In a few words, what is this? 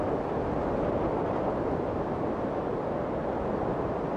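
noise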